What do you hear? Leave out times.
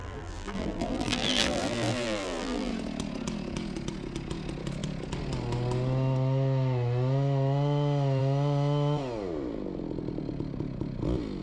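Chainsaw revving up and down in pitch.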